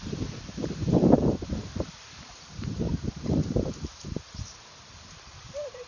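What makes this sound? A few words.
footsteps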